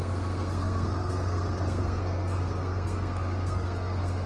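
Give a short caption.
Jangar (motorized pontoon car ferry) engine running steadily under way, a constant low drone.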